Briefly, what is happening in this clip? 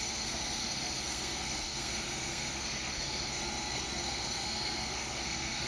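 Engine-driven water pump running steadily under load, with the hiss of high-pressure water jets blasting sand loose.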